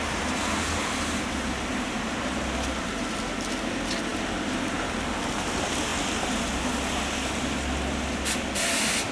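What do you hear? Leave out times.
Bombardier TVR rubber-tyred guided tram standing at a stop, its onboard equipment giving a steady hum, with several sharp hisses of compressed air being let out.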